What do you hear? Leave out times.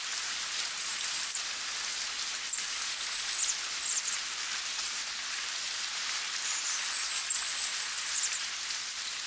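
Gentle rain falling on leaves, an even hiss. Over it, short high thin chirps come and go in small clusters throughout and make the loudest peaks.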